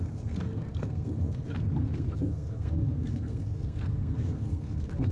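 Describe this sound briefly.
Outrigger canoe moving under paddle: water washing and splashing along the hull close by, with irregular small splashes and drips as the paddles dip and lift, over a steady low rumble.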